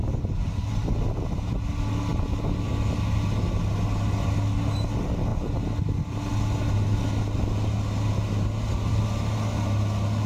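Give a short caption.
Deutz-Fahr M650 tractor engine running steadily under load as it pulls a Pöttinger Combiline loader wagon picking up windrowed hay. The engine gives a deep, even hum over a wide rushing noise.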